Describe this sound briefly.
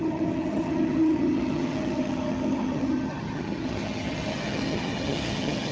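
Express passenger train passing at high speed behind a WAP-7 electric locomotive.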